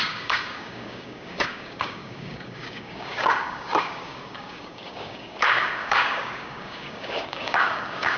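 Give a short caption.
Sharp chops of a blade striking a thin wooden pole.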